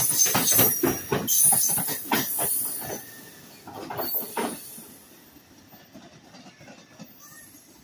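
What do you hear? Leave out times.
Bilevel commuter coaches of an NJ Transit push-pull train rolling past, their wheels clacking rapidly over the rail joints.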